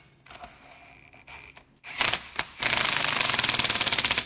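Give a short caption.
Cordless impact driver tightening a fine-threaded part of an air valve.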